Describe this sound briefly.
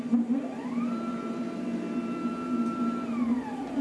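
CAMaster CNC router running with its router motor humming steadily while the bit cuts into the MDF spoilboard.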